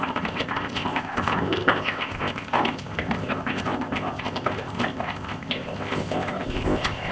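Thick chicken-and-potato curry gravy simmering in a pan, bubbling with a steady run of small pops and crackles, while a slotted metal spoon stirs it. There is a light knock about two seconds in.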